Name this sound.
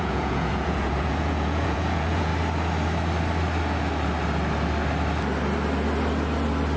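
tow tractor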